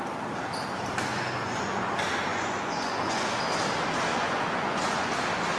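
Wind blowing through an open sawmill shed, a steady rushing noise, with a few faint, short high-pitched squeaks.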